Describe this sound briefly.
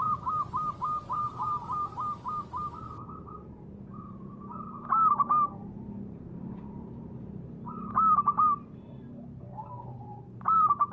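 Zebra dove (perkutut) calling.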